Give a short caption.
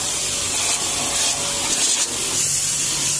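StarQ W3 electric pressure washer spraying a steady high-pressure jet of water onto a car's body, a continuous loud hiss with a low steady hum beneath.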